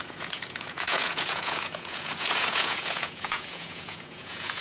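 Plastic bubble wrap crinkling and rustling as hands unwrap a power supply, with sharp clicks about a second in and again about three and a half seconds in.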